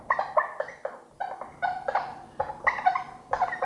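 Felt-tip marker squeaking on a whiteboard as a word is written: a quick run of short, high squeaks, about three or four a second, one for each pen stroke.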